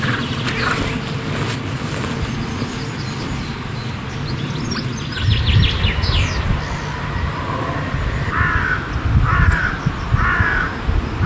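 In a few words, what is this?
bird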